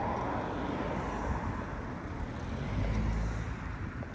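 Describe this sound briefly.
Road traffic and street noise heard from a moving bicycle: a steady rush.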